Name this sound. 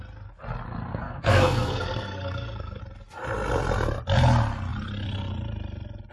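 tiger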